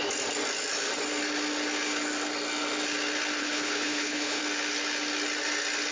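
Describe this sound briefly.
DeWalt abrasive chop saw running and cutting through a half-inch aluminum rod, a loud steady grinding whir.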